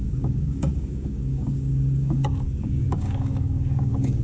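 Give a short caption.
A steady low mechanical rumble, like a running engine, with scattered sharp clinks of spoons and forks on plates and a serving tray.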